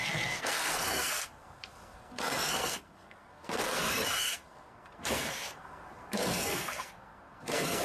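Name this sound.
cordless drill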